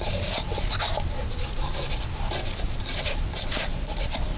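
Hands kneading a stiff flour-and-water dough inside a metal cup: soft uneven rubbing and squishing, with scattered faint clicks as the fingers and dough work against the cup wall.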